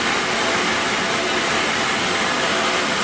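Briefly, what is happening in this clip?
Steady rushing noise of a 1925 Baldwin steam train running along, heard from an open-sided passenger car just behind the locomotive.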